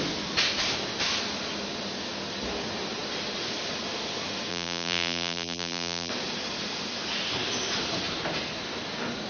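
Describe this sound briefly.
DKW12T six-head extrusion blow molding machine running in production, with a steady mechanical hum. Several loud, short hisses of compressed air come at irregular intervals as the pneumatics blow and exhaust.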